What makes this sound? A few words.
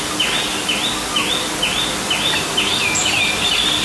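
insect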